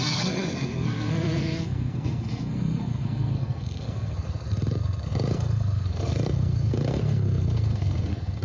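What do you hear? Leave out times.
Small four-stroke kids' dirt bike engines, a Honda CRF110 among them, riding a motocross track: the engines rev up and ease off in repeated swells as the bikes pass, with the pitch rising and falling several times.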